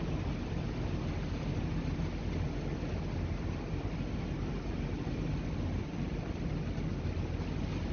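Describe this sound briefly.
Wind buffeting the microphone over open sea, with the wash of waves: a steady, low rumble and hiss.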